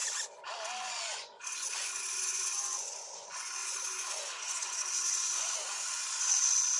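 Electric motors and gearboxes of a toy RC excavator whining as the boom and bucket dig into soil, the pitch rising and falling with the load. The whine cuts out briefly twice, about half a second and a second in.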